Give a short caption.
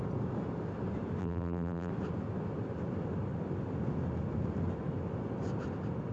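Motorcycle riding along at a steady speed: a steady engine hum under constant wind and road noise on the microphone.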